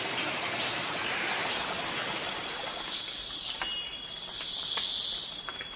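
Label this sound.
rainforest ambience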